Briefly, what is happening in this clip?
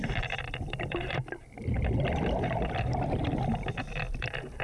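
Scuba regulator breathing underwater.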